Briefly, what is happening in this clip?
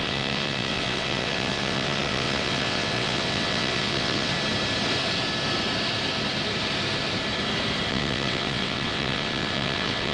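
Helicopter in flight, heard from inside the cabin: a steady engine whine with several high, even tones over a constant rush of rotor and engine noise.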